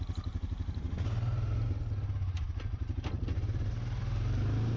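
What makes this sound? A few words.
ATV engine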